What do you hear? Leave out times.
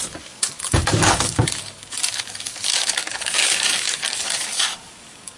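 A household iron sliding back and forth over a sheet of paper, the paper rustling and crinkling under it.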